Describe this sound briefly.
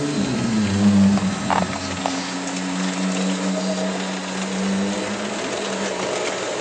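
Märklin HO model freight train running on a layout, two Re 4/4 II locomotives pulling container wagons: a steady rolling and motor noise.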